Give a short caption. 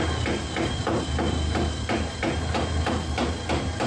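Hammer striking a car's damaged front quarter panel in panelbeating.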